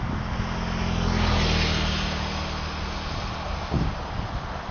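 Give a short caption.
A road vehicle passes.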